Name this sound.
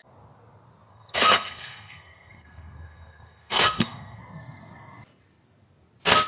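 air rifle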